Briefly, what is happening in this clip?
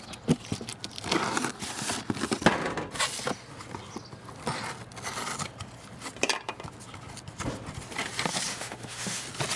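Cardboard shipping box being opened and handled by hand: a run of irregular scrapes, crinkles and knocks as the flaps are pulled open and the box inside is handled.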